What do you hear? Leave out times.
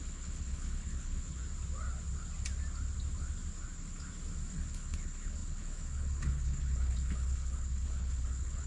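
Insects trilling, one steady high-pitched tone.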